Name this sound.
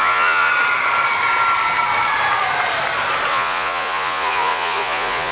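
audience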